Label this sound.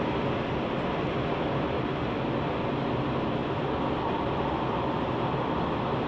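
vehicle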